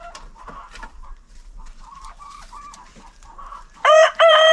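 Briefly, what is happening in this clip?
Roosters crowing in turn.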